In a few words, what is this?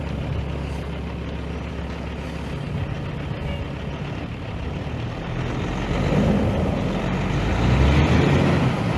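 truck engine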